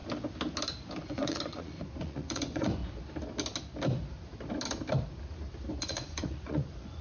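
Ratchet socket wrench clicking in irregular short spurts as it tightens a car battery terminal clamp bolt, with a couple of clicks louder than the rest.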